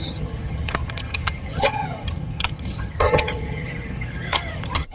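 A knife cutting through firm kadam fruits, giving a few sharp, irregular crunchy clicks.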